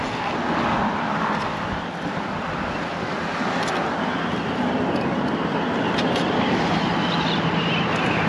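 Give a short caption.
Road traffic passing on a bridge, heard as a continuous rushing noise over wind.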